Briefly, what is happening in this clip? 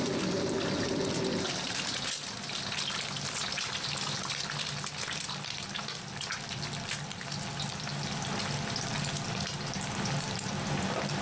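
Raw eggs frying in hot oil in a wok, crackling and sizzling as they are broken up and stirred with a metal ladle, with scattered clicks of the ladle on the pan.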